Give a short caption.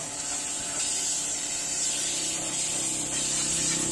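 Pressure washer running steadily, its very high-pressure water jet hissing loudly as it sprays a motorcycle's wheels and underside, over a faint steady hum.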